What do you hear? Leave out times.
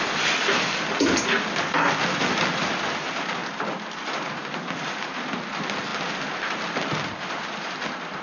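Metal parts of a loudspeaker compression driver being handled by hand.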